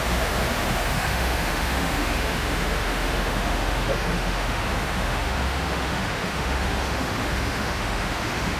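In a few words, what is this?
stream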